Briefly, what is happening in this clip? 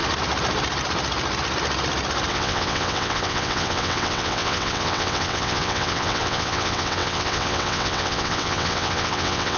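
Radial aircraft engine running on a test stand, turning a four-blade propeller, with a fast, steady, rattling beat.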